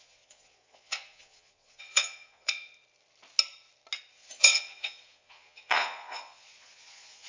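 A metal spoon clinking and scraping against a glass mixing bowl while a thick spice paste is scraped out: about seven sharp clinks over a few seconds, then one longer, rougher scrape near the end.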